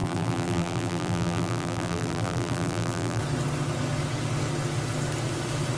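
A paratha frying in oil in a pan, giving a steady sizzle, over a steady low hum from the commercial gas range.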